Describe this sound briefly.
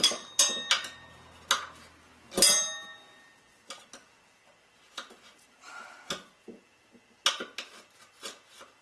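Metal tire irons clinking and scraping against a spoked motorcycle wheel rim while the bead of a stiff tire is levered on, in a string of irregular clanks with a short metallic ring.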